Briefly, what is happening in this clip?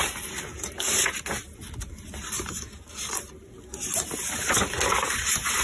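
Stiff coffee-dyed paper and card pages of a handmade junk journal being turned and handled, rustling and sliding in irregular strokes.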